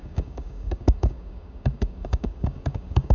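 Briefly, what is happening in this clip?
Typing on a computer keyboard.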